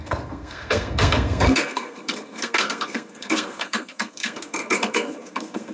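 Metal kitchen tongs clicking and scraping on a toaster-oven baking tray as roasted potatoes are lifted off and dropped into a plastic container: a run of light, irregular taps and clicks.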